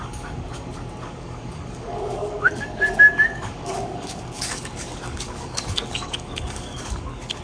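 A dog whines briefly about two and a half seconds in: a high whine that rises a little and breaks into short pieces, over a lower whine. Light clicks and scuffs of dogs' paws on concrete and gravel run around it.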